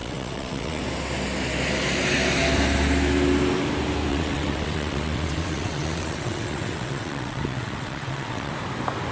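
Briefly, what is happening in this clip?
Steady low outdoor rumble of wind and distant motor traffic.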